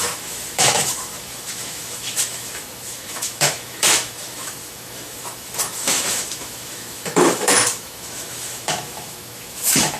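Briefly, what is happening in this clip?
Irregular knocks and clatters of hard objects being handled and set down, about eight sharp ones scattered through.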